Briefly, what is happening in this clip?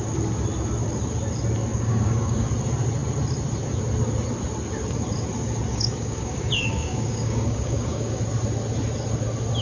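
Steady high-pitched drone of insects in the riverside vegetation, unbroken throughout, over a low steady hum, with a few short falling chirps.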